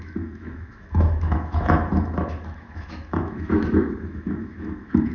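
Dry chalk being bitten and chewed: a run of irregular crunches, starting loud about a second in.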